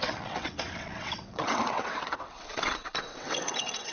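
A run of sharp metallic hits and clanks, with a burst of many high, short metallic clinks near the end.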